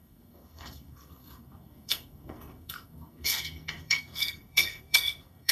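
A metal fork clicking and scraping against a ceramic plate, about ten light clinks, some with a short ring, from about two seconds in.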